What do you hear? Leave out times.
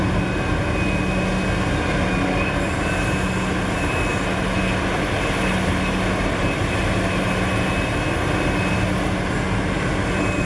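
Heavy diesel engine of a Liebherr R974 crawler excavator working under load while digging and loading a dump truck, a steady low drone that swells and eases with the work.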